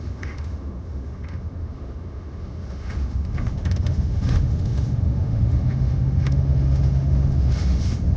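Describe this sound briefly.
Low rumble of a moving car heard from inside the cabin.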